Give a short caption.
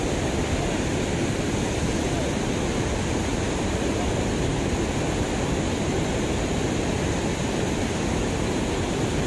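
Water pouring over a concrete dam weir, a steady, even rush of white water that does not change.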